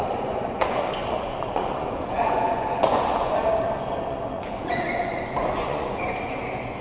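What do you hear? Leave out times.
Doubles rally on an indoor court.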